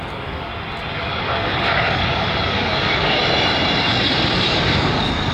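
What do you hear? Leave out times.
Boeing 777 freighter's twin GE90 turbofan engines on landing: jet noise swelling as the aircraft crosses the runway threshold and touches down, with a high whine sliding slowly down in pitch.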